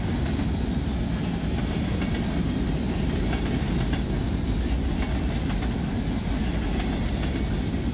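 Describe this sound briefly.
Freight cars (covered hoppers and tank cars) rolling steadily past: a continuous heavy rumble of steel wheels on rail, with irregular clicking as the wheels cross rail joints and a few thin high squeals from the wheels.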